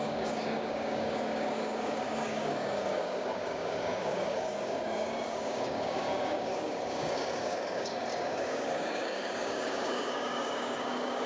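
Steady engine sound from radio-controlled model construction vehicles running, unbroken and fairly loud.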